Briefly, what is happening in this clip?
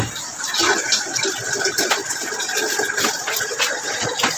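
Pot of chicken and broth simmering on a stove, a steady fizzing, bubbling crackle with small pops.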